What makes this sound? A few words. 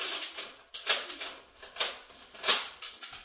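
Nerf blaster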